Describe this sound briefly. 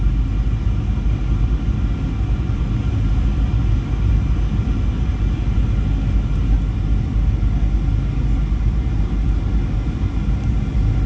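Inside the cabin of a Boeing 737: a steady, loud rumble of jet engines and airflow, with faint steady high tones over it.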